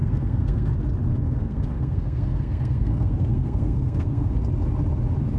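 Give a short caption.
Steady low rumble of a car driving, at an even level throughout.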